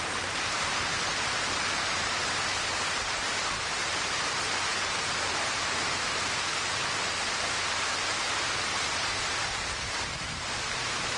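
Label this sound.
hail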